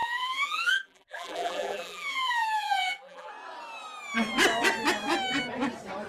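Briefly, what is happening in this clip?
A siren wailing.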